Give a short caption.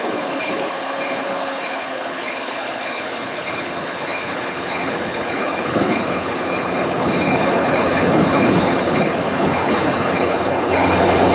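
Caltrain diesel-hauled commuter train pulling slowly into a station, its steel wheels squealing on the rails in several steady high tones over the rumble of the train. It gets louder as the train draws near.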